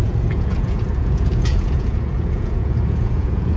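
Steady low rumble of a moving car's road and wind noise, heard from inside the cabin.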